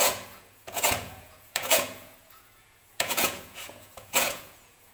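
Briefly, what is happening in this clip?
Lemon being grated on a flat stainless-steel hand grater.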